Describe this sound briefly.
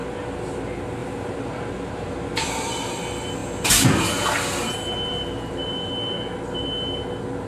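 Commuter railcar toilet running its flush cycle after the button press.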